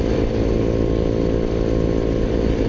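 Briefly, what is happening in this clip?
Suzuki Raider 150 Fi's single-cylinder four-stroke engine running under way, heard from the rider's seat. Its pitch sinks slowly.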